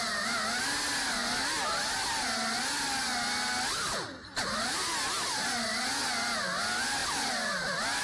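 Brushless motors and ducted propellers of a GEPRC CineLog35 cinewhoop FPV drone whining in flight, the pitch wavering up and down with the throttle over a steady prop hiss. About four seconds in, the whine briefly drops away, then comes straight back.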